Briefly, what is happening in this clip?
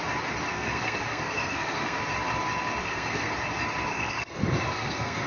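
Steady rail-yard noise with a faint steady whine.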